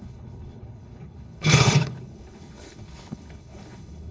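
Consew 339RB-4 two-needle walking-foot industrial sewing machine running as it sews, with one short, loud rattling noise about one and a half seconds in, lasting about a third of a second. It is an unwanted noise from one part of the machine hitting another.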